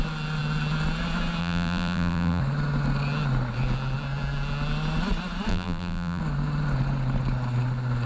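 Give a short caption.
A TAG kart's 125cc two-stroke engine at racing speed, heard onboard.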